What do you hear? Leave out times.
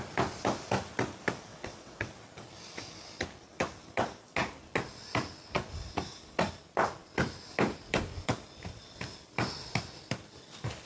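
Hand scraping of mortar while pointing joints in a stone wall: a pointing trowel scrapes across a mortar hawk and the stone joints.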